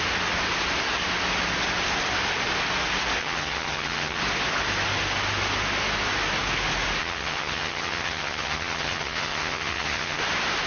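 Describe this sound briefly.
Heavy rain falling steadily on wet stone paving and forest: an even hiss of drops with no let-up.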